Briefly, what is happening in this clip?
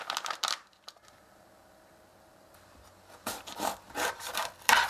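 Kitchen knife cutting bell peppers and cucumber on a cutting board: a long series of short, uneven knocks as the blade meets the board, in runs with brief pauses, mixed with the handling of vegetables in a stainless steel tray.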